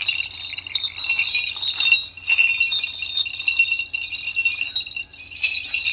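Brass sleigh bells on leather leg straps (dance bells) jingling as they are handled and fastened around the legs, starting abruptly and going on with brief lulls about two and a half and five seconds in.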